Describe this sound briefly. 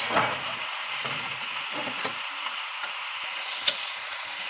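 Onions and sliced banana flower frying in oil in a steel kadai, a steady sizzle, stirred with a metal ladle that clinks and scrapes against the pan.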